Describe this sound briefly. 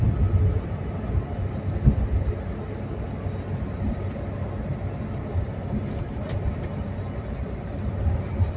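Inside a moving double-decker bus on the highway.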